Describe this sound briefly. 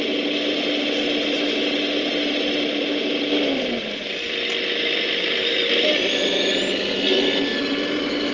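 Electric hydraulic pump of a 1:14 scale RC Volvo EC160E excavator whining steadily under load.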